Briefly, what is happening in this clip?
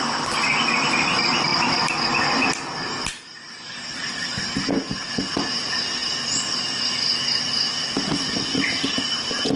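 Ruike Criterion M61-G multi-tool's implements being opened and closed, giving many small metallic clicks and four loud sharp snaps. Crickets chirp steadily underneath.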